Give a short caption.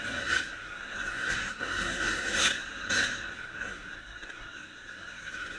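Dirt bike engine running on a trail ride, its pitch rising and falling with the throttle.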